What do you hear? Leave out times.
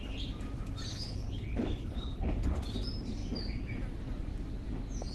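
Small birds chirping in short, high calls on and off.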